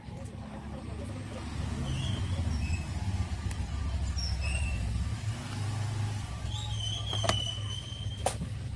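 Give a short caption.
Metal set-top box casing being handled and fitted back together.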